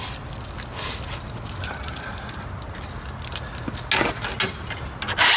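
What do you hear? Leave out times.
Steel saw-blade pieces scraping and rasping against each other as they are handled. A few faint scrapes come first.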